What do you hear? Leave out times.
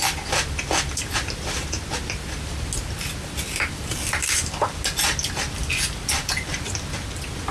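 Close-up eating sounds: irregular crunching and chewing in short bursts.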